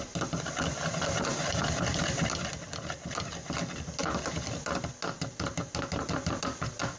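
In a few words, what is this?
stirring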